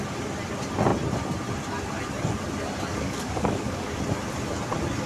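Steady road and engine rumble from inside a moving vehicle at highway speed, with wind noise and a few brief louder moments.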